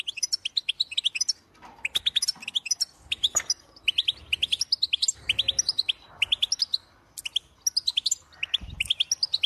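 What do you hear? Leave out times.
European goldfinch singing.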